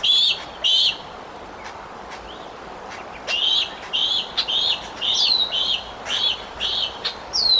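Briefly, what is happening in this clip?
Rapid, repeated high bird calls.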